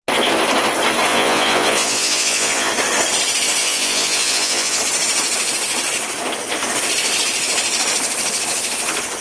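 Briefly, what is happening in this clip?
80-grit sandpaper held against the inside of a wooden bowl turning on a wood lathe.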